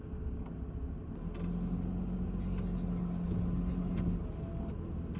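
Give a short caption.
VW Crafter van's diesel engine and road noise heard from inside the cab while it is driven slowly.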